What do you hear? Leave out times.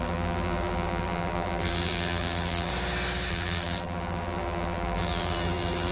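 A compressed-air blow gun blows out the parts and jets of a Solex carburetor, clearing gunk softened by carburetor cleaner. It comes in a string of short hissing blasts.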